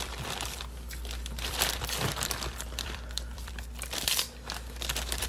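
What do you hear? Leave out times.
Clear plastic food bag crinkling and rustling as hands rummage in it, in several uneven bursts.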